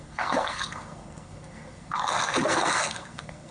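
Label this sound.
fish splash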